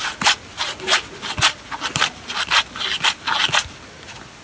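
Board game cards being slid off one another while flipping through a hand, a quick run of short swishes, several a second, that stops about a second before the end.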